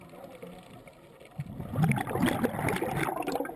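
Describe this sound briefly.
Scuba diver breathing through a regulator underwater.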